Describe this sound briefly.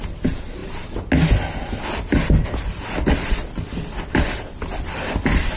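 Hands working yeast dough into flour in a plastic bowl: faint, irregular soft rustles and light knocks.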